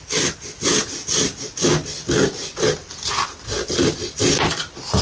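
Razor saw cutting through a balsa blank wound with cotton thread, in short back-and-forth strokes at about two a second.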